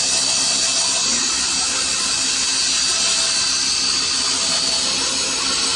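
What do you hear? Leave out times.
CA 1530 CNC wood lathe running steadily.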